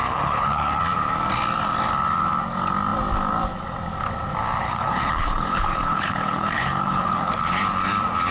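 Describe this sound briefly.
Off-road motorcycle engine heard from on board, revving up and falling back again and again as the bike is ridden along a dirt track, with occasional sharp knocks and rattles.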